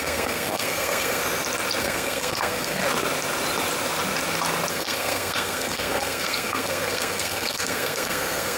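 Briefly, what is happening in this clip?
Mother cat licking and cleaning a newborn kitten: a run of faint wet clicks and smacks.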